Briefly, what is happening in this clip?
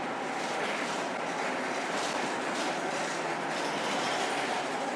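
Scania K230UB city bus under way, heard from inside the passenger cabin: a steady engine and ZF 6HP502C automatic gearbox drone over road noise, with repeated clicking and rattling from the body and fittings.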